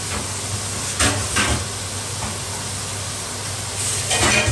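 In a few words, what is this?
kitchenware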